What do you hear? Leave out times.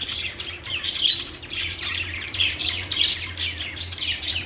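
A flock of budgerigars singing and chattering together: an unbroken stream of quick, overlapping high chirps and warbles.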